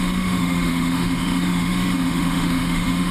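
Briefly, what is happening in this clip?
MV Agusta F3 800's three-cylinder engine running at low, uneven revs as the bike rolls slowly through a gravel trap.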